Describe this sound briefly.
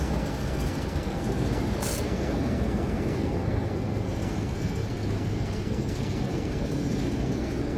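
Diesel shunting locomotive passing slowly on the rails.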